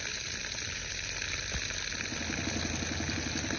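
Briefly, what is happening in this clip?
Steady hiss of water spraying from a garden hose during deep watering.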